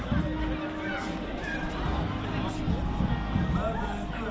Peso da Regua, Lamego, Portugal. 23.06.2009 (the Porto wine way)
Peso da Régua, Portugal